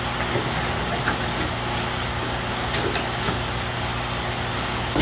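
Cardboard box being opened: flaps and a cardboard insert scraping and rustling as they are handled and pulled out, with a louder bump near the end, over a steady low hum.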